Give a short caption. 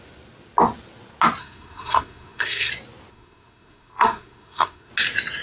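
Metal spoon clinking and scraping against a steel bowl as ground coffee is scooped out: a string of short separate clinks, a few of them drawn out into scrapes.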